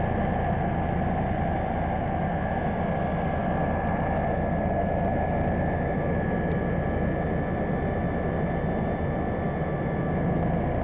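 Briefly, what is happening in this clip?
Cabin noise of a Bo 105 helicopter in flight: its twin turboshaft engines and rotor running steadily, a steady high whine over a dense low rumble.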